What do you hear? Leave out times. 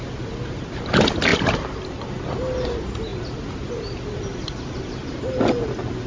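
A pigeon cooing softly in a series of short curved calls.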